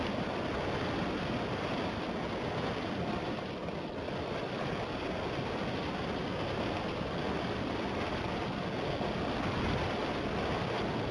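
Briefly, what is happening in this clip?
Loud, steady wind rushing over the microphone of a small camera tied to a flying kite, swelling and easing a little.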